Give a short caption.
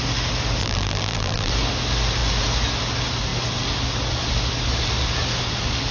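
Skewered meat sizzling steadily on a hot grill pan over a steady low hum.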